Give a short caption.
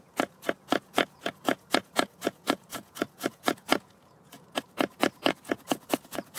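Knife chopping vegetables: scattered single cuts.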